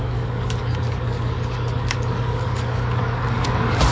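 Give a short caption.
Small clicks and rattles of wires, spade connectors and pliers being handled in a router's plastic motor housing, over a steady low hum.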